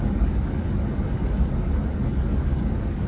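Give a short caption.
Steady low road and engine noise of a car, heard from inside the cabin while driving.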